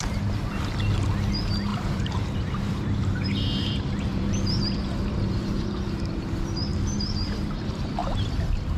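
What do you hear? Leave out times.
Stream water running steadily under a low hum, with small birds chirping now and then.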